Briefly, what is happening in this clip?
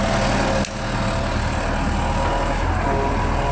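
1974 Lännen UM 1680M wheeled excavator's diesel engine running under load while digging, with a whine from the hydraulics that shifts in pitch as the boom and bucket move.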